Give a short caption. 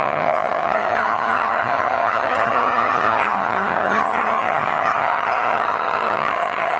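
A dog barking and yipping over the steady chatter of many people in a large hall.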